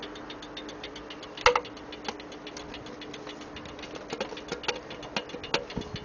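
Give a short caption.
Ansonia metal-case mantel clock ticking steadily, a regular series of sharp ticks, some standing out much louder than the rest.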